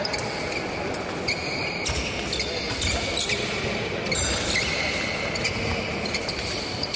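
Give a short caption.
Fencers' shoes squeaking and stamping on the piste in a large echoing hall.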